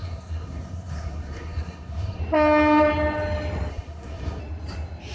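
Container freight train rolling past with a steady low rumble. About two and a half seconds in, a locomotive horn gives one short, loud blast that fades away over about a second. A brief hiss near the end.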